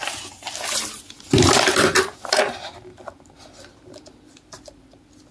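Crinkling and rustling handling noise close to the microphone, loudest around one and a half seconds in, then near silence.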